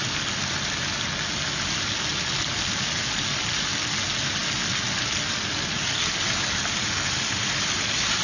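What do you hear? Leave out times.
Steady loud rushing roar and hiss of chicken pan-frying over an outdoor burner, with an uneven low rumble beneath.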